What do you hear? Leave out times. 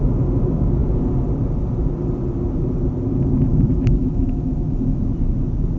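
Car driving on a city road, heard from inside the cabin: a steady low rumble of engine and tyre noise.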